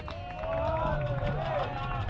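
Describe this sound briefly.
Ballpark shouting and chatter from players and spectators, with a steady low hum underneath.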